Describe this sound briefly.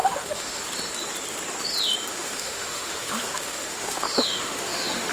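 Chickens clucking.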